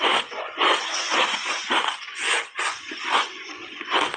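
Refrozen ice coated in matcha powder crunching between the teeth as a big mouthful is chewed, about two crunches a second, with one sharp crack about four seconds in.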